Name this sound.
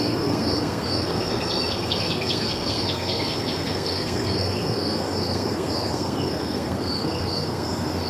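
cricket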